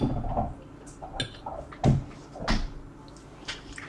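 Close-miked eating sounds: a fork picking at pasta on a plate, and chewing and mouth noises, with a few short clicks and smacks, the loudest about two seconds in and again a moment later.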